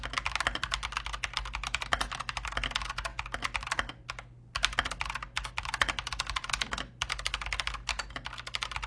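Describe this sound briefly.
Typing on an Akko 3098S 98% mechanical keyboard: a steady, fast run of keystrokes, with short pauses between bursts of typing.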